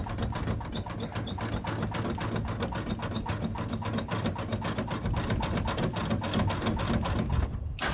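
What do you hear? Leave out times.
Old Ford Bronco engine cranking on the starter in long stretches, hard starting from cold. The cranking breaks off and starts again several times.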